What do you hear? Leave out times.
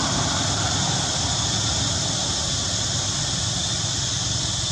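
Steady, even high-pitched drone of insects calling outdoors.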